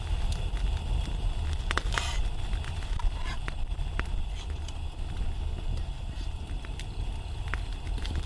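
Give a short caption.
Wood fire burning in a small folding fire stand, crackling with scattered pops over a steady low rumble.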